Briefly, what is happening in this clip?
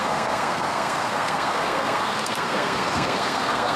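Outdoor ambience: a steady background hiss.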